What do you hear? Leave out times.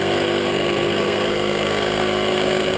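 Small motorcycle engine under way.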